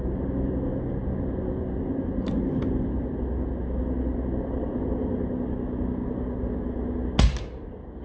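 Regulated AirForce Talon SS PCP air rifle firing one shot, a sharp crack about seven seconds in. Two light clicks come about two seconds in, over a steady low hum in the background.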